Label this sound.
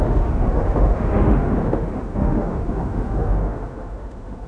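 rumble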